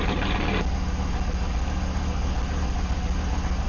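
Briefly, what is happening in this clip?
Dodge Viper's 8.0-litre V10 engine running at idle just after starting, its tone shifting a few times along the way.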